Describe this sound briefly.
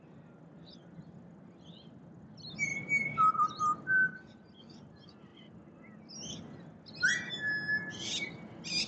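Pied butcherbird singing.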